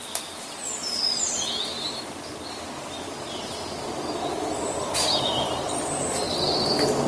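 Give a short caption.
Small birds chirping with short, high calls that slide in pitch, with a few faint, sharp, irregular taps, a great spotted woodpecker pecking at the bark of a walnut trunk.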